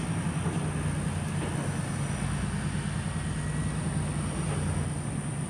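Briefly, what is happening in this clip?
Diesel switcher locomotive running steadily as it moves a string of covered hopper cars through a grade crossing, steel wheels rolling on the rails with faint wheel squeal.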